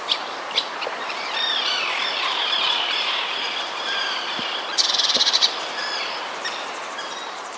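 Countryside ambience of birds chirping and calling over a steady background hiss, with a fast rattling trill about four and a half seconds in; the whole bed slowly fades toward the end.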